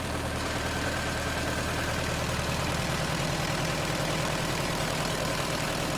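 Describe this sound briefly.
Kubota V2203-M four-cylinder diesel engine of a 2009 Altec WC126A wood chipper idling just after starting.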